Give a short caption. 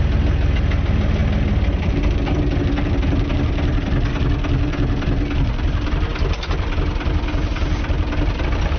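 UTB Universal U445 tractor's diesel engine running steadily while driving, heard loud from inside the cab, with a few sharp clicks now and then.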